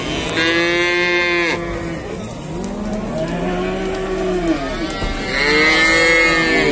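A calf bawling twice in loud, high-pitched calls about a second long each, one early on and one near the end.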